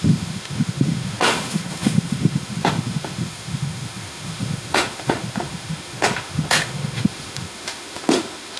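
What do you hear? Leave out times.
Axe blows chopping into the broken wooden panels of a smashed large TV cabinet.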